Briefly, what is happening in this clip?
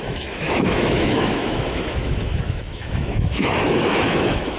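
Choppy storm waves washing onto the shore, with gusty wind buffeting the microphone.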